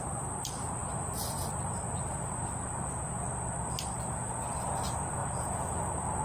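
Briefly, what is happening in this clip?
Steady, high-pitched chorus of summer insects.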